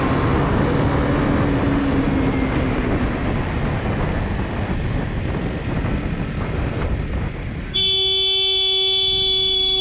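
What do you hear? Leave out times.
Motorcycle riding with heavy wind roar on a helmet microphone and the engine pitch rising and falling.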